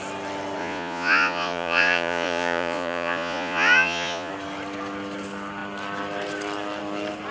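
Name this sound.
model airplane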